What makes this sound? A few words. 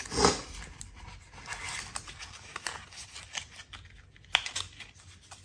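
cellophane wrapper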